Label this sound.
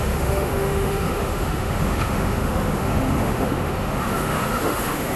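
motorcycle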